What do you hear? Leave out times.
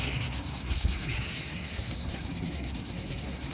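Low, uneven outdoor rumble, typical of wind on a phone microphone.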